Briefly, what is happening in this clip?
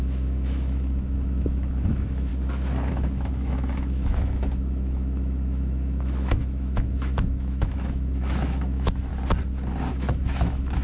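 Kubota KX121-3 mini excavator's diesel engine running steadily while it holds a timber rafter up on its jib boom.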